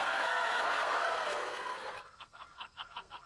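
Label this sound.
wind noise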